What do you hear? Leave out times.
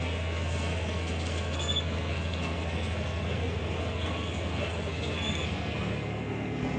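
Bulldozer's diesel engine running with a steady low drone and faint high clicks from its crawler tracks.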